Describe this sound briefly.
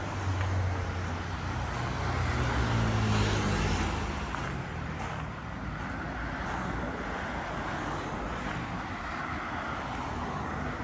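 Street traffic: cars pass close by one after another, engines and tyres rising and falling.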